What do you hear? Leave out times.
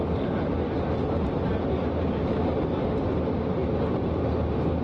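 CPH 'Tin Hare' diesel railmotor running steadily along the track: a constant engine drone mixed with wheel and rail noise.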